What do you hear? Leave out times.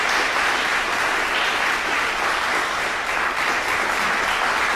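Audience applauding steadily, a curtain call that brings a performer back for an encore.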